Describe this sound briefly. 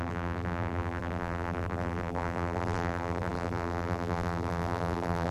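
Steady city street ambience: distant traffic noise with a constant low hum.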